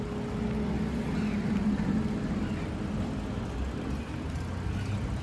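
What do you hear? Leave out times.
Road traffic: motor vehicles running along a city street.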